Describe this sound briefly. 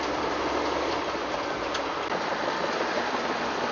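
Diesel engines of working hydraulic excavators running steadily, their pitch wavering slowly.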